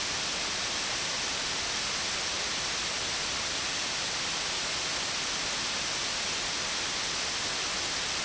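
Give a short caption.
A pure 9323 Hz sine-wave test tone: a single steady high-pitched whistle at constant loudness with no change in pitch.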